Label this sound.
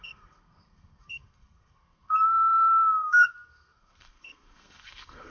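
beeper collar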